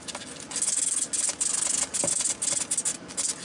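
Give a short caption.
A #400-grit mesh sanding sheet rubbed over an aluminium bottle-can to strip its painted coating, in rapid back-and-forth strokes.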